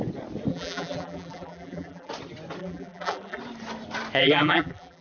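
Low background chatter of people talking, with scattered clicks. A loud voice breaks in about four seconds in.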